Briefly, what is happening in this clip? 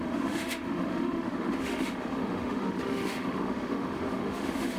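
The drive of a rotary tyre pyrolysis reactor, an electric motor turning a belt pulley, a reduction gearbox and the reactor's ring gear, running with a steady whine and irregular metallic knocks and clanks.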